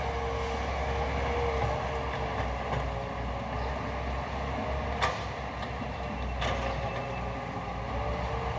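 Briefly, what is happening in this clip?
Caterpillar 312B hydraulic excavator's diesel engine running steadily under working load, with a wavering whine over the low engine hum. A few sharp knocks stand out now and then as it digs and loads a dump truck.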